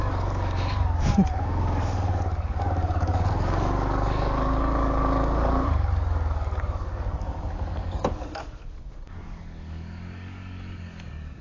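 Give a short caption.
Yamaha R15M motorcycle's single-cylinder engine running under way, its pitch shifting as the revs change.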